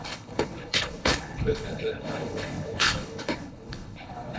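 Sharp clacks of xiangqi pieces being set down on a wooden board and the chess clock's buttons being slapped, about five clicks in all, the loudest about three seconds in.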